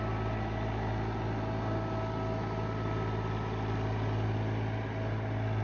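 TAFE DI diesel tractor engine running steadily under load, driving a rotary tiller through wet soil: an even, unchanging engine hum.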